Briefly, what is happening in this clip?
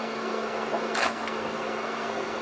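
A metal shovel scraping across the road and scooping spilled flower bulbs, in separate strokes.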